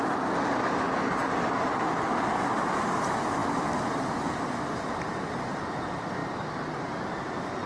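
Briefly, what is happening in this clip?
London ambulance sirens over road traffic.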